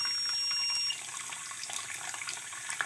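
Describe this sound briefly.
Tap water running into a bathroom sink over a water-leak sensor probe.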